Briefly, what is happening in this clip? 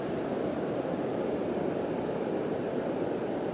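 Steady rushing roar of a big river weir, with water pouring over it, running high and noisier than usual after heavy rain.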